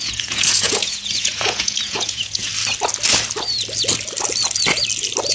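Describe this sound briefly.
Domestic chicks peeping over and over in short, high chirps, with a hen's occasional low clucks and scattered light clicks as they peck at feed on the ground.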